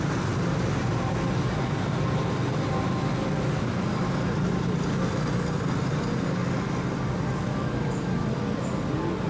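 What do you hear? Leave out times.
Steady background noise of distant road traffic.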